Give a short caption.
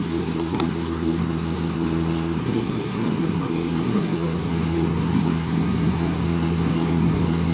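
A motor engine running steadily at one speed, a constant low hum.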